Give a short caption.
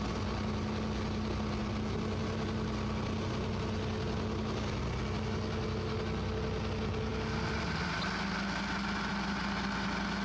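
A dump truck's diesel engine idling steadily, heard from inside the cab.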